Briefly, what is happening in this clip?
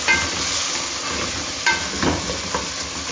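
Chopped tomatoes and onions sizzling in hot oil in an aluminium pot, stirred with a wooden spoon, with a few light knocks of the spoon against the pot.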